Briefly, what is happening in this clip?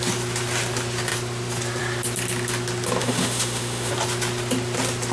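Plastic cable tie being pulled tight around a Kirby vacuum bag's fill-tube adapter, its ratchet clicking in scattered short runs.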